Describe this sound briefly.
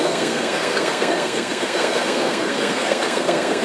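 Freight train of covered hopper cars and tank cars rolling steadily past: the continuous rumble and clatter of steel wheels on the rails.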